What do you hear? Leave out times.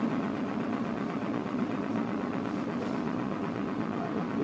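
Front-loading washing machine running, with water spraying into the drum, a steady mechanical churning with no breaks.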